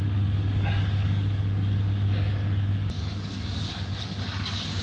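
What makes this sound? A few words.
hum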